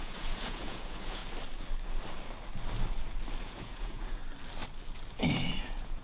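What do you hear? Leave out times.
Crinkling and rustling of an orange foil-lined emergency bivvy bag as a person crawls into it and shifts about inside.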